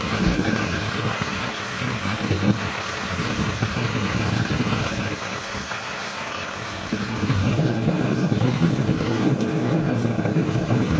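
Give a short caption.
Diesel engine of an Iveco flatbed lorry running at low revs as it reverses slowly.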